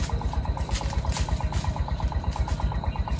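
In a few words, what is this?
engine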